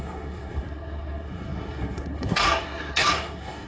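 Two short metallic clanks about half a second apart, near the end, from the iron plates and handles of a loaded octagon deadlift bar shifting as it is lifted, over a low steady hum.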